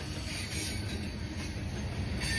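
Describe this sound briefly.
CSX freight train's hopper cars rolling past, with a steady rumble of steel wheels on rail and some high wheel squeal.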